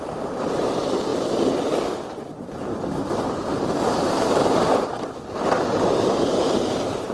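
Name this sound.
skis on snow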